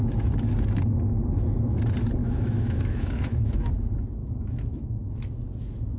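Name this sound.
car interior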